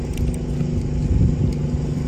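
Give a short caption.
A steady low hum.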